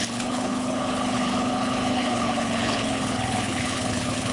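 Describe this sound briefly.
Terralander 800 quad bike's engine running at low trail speed, its revs rising and falling over and over as it picks its way along a muddy track, with other ATV engines close by.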